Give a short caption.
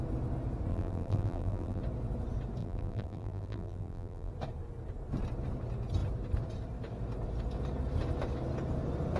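Motorhome driving slowly, heard from inside the cab: a steady low engine and road rumble.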